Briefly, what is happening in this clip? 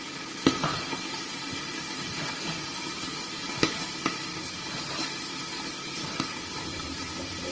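Pork cooking in a covered frying pan, making a steady sizzling, bubbling hiss of juices under the glass lid.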